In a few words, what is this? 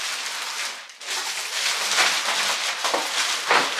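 plastic bag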